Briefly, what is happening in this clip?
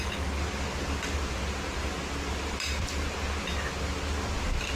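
Metal spoon and fork clinking and scraping against a ceramic plate while scooping rice and sardine flesh: half a dozen short, sharp clinks.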